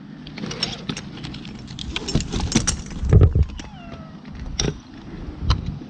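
Climbing rope and metal gear being handled against the tree bark, giving scattered clinks and knocks. A kitten meows once, a short falling call, about halfway through.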